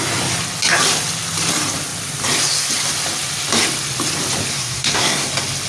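A metal spoon stirs and scrapes meat and onions frying in oil in a metal pot, over a steady sizzle, with a few sharp knocks of the spoon against the pot. The meat's water has cooked off and the oil has separated, the fried-down bhuna stage.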